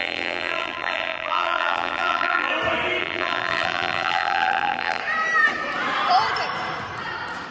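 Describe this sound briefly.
Many overlapping voices of players and spectators calling out in a large, echoing gym, with a basketball bouncing on the hardwood court.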